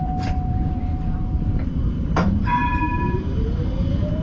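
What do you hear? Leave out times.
Siemens Combino tram pulling away from a standstill.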